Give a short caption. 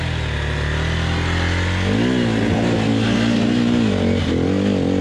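Enduro motorcycle engine revving up and down continuously while it is ridden along a rough forest trail, heard from on the bike.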